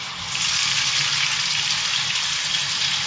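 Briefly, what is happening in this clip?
Salmon burger patties sizzling in a little oil in a non-stick frying pan.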